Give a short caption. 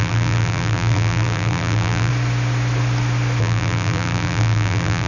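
Steady low electrical hum with an even hiss, the background noise of the recording's microphone, with no other sound over it.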